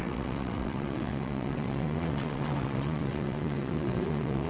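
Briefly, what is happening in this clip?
Scania bus engine and cooling fan running, heard from inside the passenger cabin as a steady drone with several level low tones held throughout.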